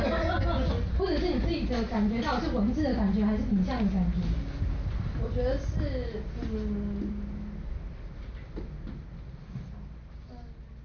Nanhai Gallery - Young artists forum
Young artists forum, With curator and art critic and teacher Talk, Sony Pcm d50+ Soundman OKM II
台北市 (Taipei City), 中華民國, 21 July 2013